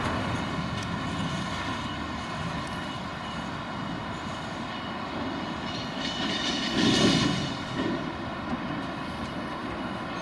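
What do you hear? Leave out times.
Freight train of empty open box wagons rolling past on a curve.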